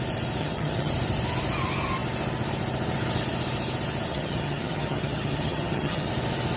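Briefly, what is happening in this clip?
Gravity-feed spray gun hissing steadily as the colour coat is sprayed onto a car bumper in a touch-up, over a steady machine hum.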